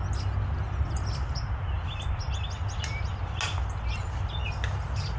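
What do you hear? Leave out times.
Small birds chirping on and off over a steady low rumble.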